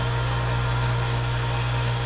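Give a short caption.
Ceiling-mounted electric winch running steadily with a low hum as it pays out cable and lowers its hook.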